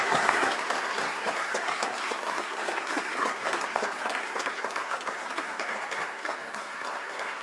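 Applause from an audience and from the people on stage, loudest at the start and slowly dying down.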